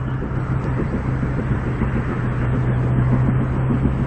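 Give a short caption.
A steady low engine hum that grows gradually louder, over faint outdoor background noise.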